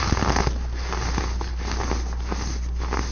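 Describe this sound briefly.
Fingers crushing and breaking chunks of crumbly baking soda: soft powdery crunching and crumbling in clusters.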